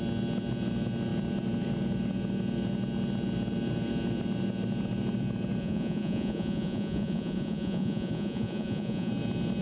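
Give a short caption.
Rolls-Royce Tay 650-15 turbofan of a Fokker 100 running steadily in flight, heard from inside the cabin right beside the rear-mounted engine: a loud, even drone with several steady tones over it.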